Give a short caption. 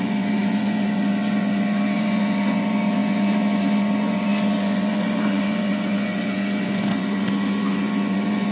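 Steady electric motor hum, one strong low tone with fainter higher tones above it and a light hiss, unchanging throughout.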